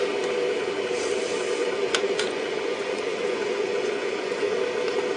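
Steady hum of a switched-on Anycubic Photon resin 3D printer, with a few faint ticks as resin is stirred in its vat.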